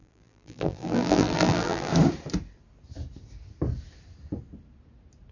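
Handling noise around a large cardboard box: a rustling scrape starting about a second in and lasting about two seconds, then a few light knocks.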